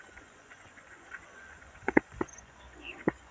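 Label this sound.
footsteps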